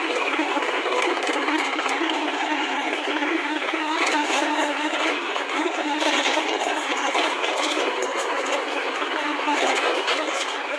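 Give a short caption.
Diesel engines of a Massey Ferguson 7250 DI tractor and a JCB backhoe loader running steadily.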